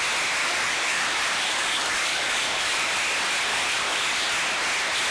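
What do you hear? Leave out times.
A room full of people applauding steadily for nearly half a minute.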